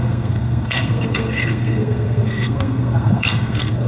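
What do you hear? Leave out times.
Two kittens tussling in a wooden shelf cubby: irregular sharp clicks and knocks of paws and claws against the wood, over a steady low hum.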